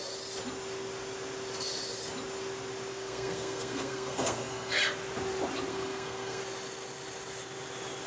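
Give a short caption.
AEGIS CNC lathe running a polygon-turning cycle: a steady machine hum.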